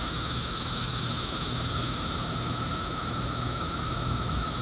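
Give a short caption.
Chorus of periodical cicadas in the trees.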